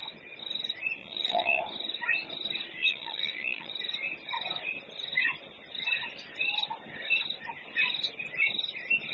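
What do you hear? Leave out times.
Natural background of many small birds chirping and calling.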